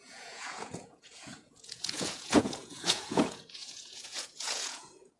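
Dry leaf litter and brush crunching and rustling in a run of crackling bursts as someone shifts about and a backpack is set down on the forest floor, loudest between about one and a half and three and a half seconds in.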